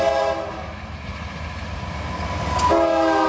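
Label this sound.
train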